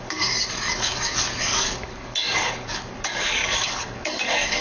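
A utensil stirring a sizzling garlic-butter and honey sauce in a stainless steel pan, with about four sharp clinks of the utensil against the pan.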